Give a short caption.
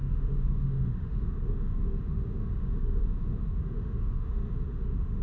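A stationary car idling, heard from inside the cabin as a steady low rumble with a faint steady hum.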